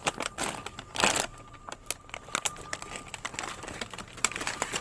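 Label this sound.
plastic bag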